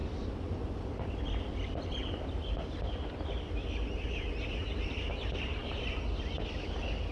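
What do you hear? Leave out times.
Many small birds chirping continuously over a low steady rumble.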